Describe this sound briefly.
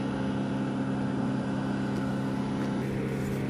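A machine running with a steady low hum, several even tones held without change over a noisy rush.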